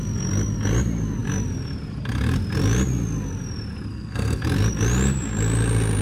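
Off-road vehicle's engine revving up and down repeatedly under load, with a high whine rising and falling alongside it and the revs climbing near the end.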